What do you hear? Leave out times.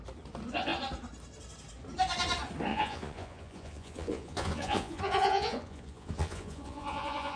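Many goat kids bleating over and over, short and long calls overlapping, some with a wavering pitch.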